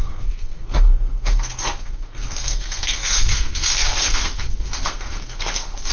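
Foil wrapper of a Yu-Gi-Oh booster pack crinkling and tearing as it is ripped open by hand. Cards click and flick against each other at the start, and the loudest crackling comes in the middle and again near the end.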